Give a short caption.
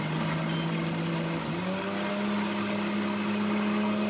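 Electric mixer grinder's motor switching on and running loudly as it grinds roasted whole spices for garam masala in its steel jar.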